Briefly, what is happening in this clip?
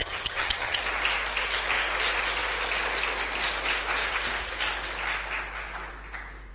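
Audience applauding.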